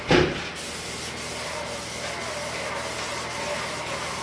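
Airless paint sprayer running while pre-catalyzed lacquer is sprayed: a steady hiss with a faint hum. A loud single knock comes about a third of a second in.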